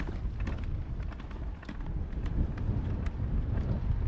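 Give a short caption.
Wind rumbling on the microphone of a moving e-bike, with frequent short clicks and rattles as the bike rides over a rough single-track dirt path.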